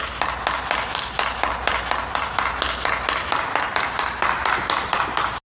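One person clapping alone, steady evenly spaced claps about four a second, that stop suddenly near the end.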